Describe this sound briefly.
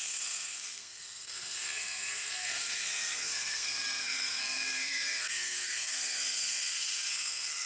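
Angle grinder cutting into a tractor's sheet-steel hood panel. It makes a loud hissing whine that rises and falls in pitch as the disc bites.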